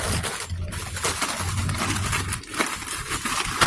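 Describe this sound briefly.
Thin clear plastic bag crinkling and rustling in quick crackles as it is handled and wrapped around a woody stem.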